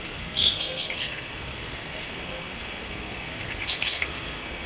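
A small songbird singing two short phrases about three seconds apart, each a clear high note followed by a few quick notes, the second phrase fainter. Behind it is a steady outdoor hiss.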